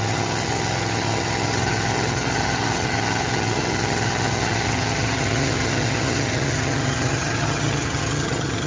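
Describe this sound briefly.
Kawasaki KLR650's single-cylinder four-stroke engine idling steadily, shortly after a cold start.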